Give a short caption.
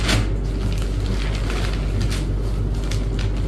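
Printed cotton sarees being handled, folded away and spread out on a wooden table: irregular rustling and swishing of the cloth.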